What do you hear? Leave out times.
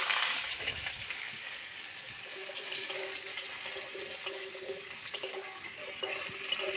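Cubed potatoes going into hot mustard oil in a metal karai.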